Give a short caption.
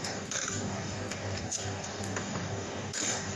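Metal spoon and fork clinking and scraping against a ceramic bowl during a meal, in scattered short clicks.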